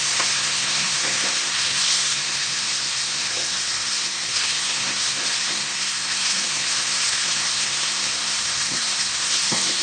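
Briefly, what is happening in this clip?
Raw chicken pieces dropped into hot oil with sliced ginger in a frying pan: a loud sizzle that starts suddenly and slowly grows quieter. A wooden spatula taps and scrapes the pan now and then as the chicken is stirred.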